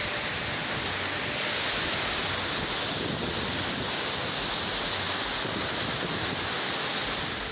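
Fast mountain river rushing and churning over rocks in whitewater, a steady full roar of water that eases off slightly near the end.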